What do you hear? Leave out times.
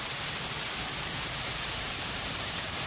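Heavy rain pouring down on a wet street, a steady hiss.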